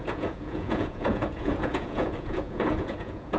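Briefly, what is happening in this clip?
Hoover Dynamic Next front-loading washing machine in its wash phase, the drum tumbling wet laundry with soft irregular thuds and sloshing.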